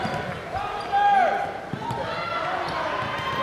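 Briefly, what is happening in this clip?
Basketball game play on a hardwood gym floor: a ball dribbled, sneakers squeaking in short, quick bursts as players cut and stop, and players and spectators calling out.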